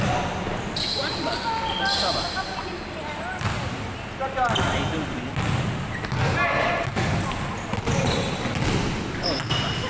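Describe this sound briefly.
Basketball bouncing on an indoor court during a game, with repeated short thuds, sneakers squeaking in short high-pitched bursts, and players calling out.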